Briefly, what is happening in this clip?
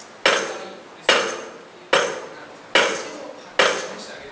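An 80 kg barbell with bumper plates clanks sharply on each rep of a seal row, each clank ringing briefly.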